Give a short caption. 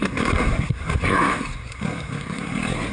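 Motocross bike's engine revving up and down as it is ridden round a dirt track, heard from a helmet-mounted camera with wind noise over the microphone.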